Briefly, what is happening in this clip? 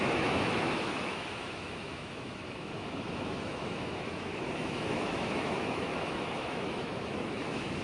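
Ocean surf.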